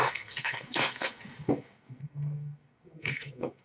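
Plastic shrink-wrap crinkling and tearing as a sealed trading-card box is unwrapped, loudest at the start in a few sharp crackling bursts. Near the end come a few light cardboard rustles and taps as the box is opened.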